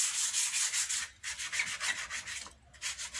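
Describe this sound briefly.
Sandpaper rubbed briskly back and forth over a plastic monoblock chair leg.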